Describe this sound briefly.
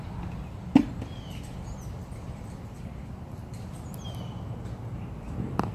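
Birds chirping in the background over a steady low outdoor hiss, broken by a few sharp knocks.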